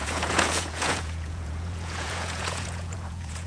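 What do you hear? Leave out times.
Brown paper packaging rustling and crackling in short bursts as it is pulled back from a rolled inflatable paddle board, over a steady low hum.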